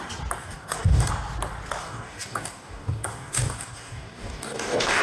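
Table tennis ball ticking back and forth on the paddles and table in a rally: a quick run of sharp clicks about three a second, the loudest about three and a half seconds in. There is a low thump about a second in, and applause breaks out near the end as the point is won.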